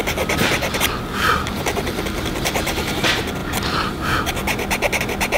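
Soft, close breathing with faint scraping of a small hand tool on a hawk's overgrown beak as the beak is trimmed (coped).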